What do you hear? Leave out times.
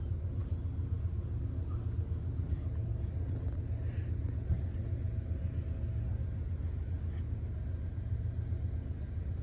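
Amtrak Superliner passenger train rolling out along the track.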